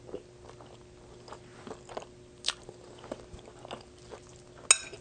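Close-miked chewing of a mouthful of carne asada fries, with many small wet mouth clicks. Near the end, one sharp clink, the loudest sound, as a metal fork scoops into the glass bowl.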